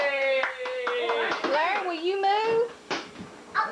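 A high-pitched child's voice holding one long, slowly falling vocal sound, then a second wavering call. Two short knocks follow near the end.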